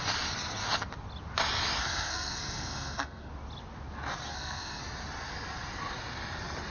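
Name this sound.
aerosol can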